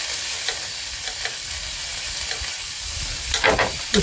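Meat sizzling in oil in a shallow pan on a small portable stove, a steady hiss, while it is stirred. About three and a half seconds in come a few loud, sharp clatters of the utensil in the pan.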